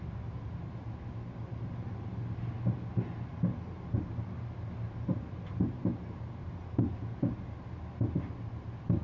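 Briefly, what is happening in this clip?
Distant aerial fireworks shells bursting.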